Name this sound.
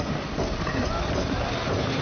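drum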